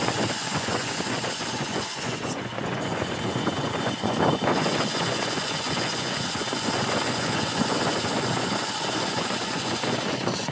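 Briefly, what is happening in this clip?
Bandsaw running and cutting through a thick wood block, a steady motor and blade noise with a cutting hiss.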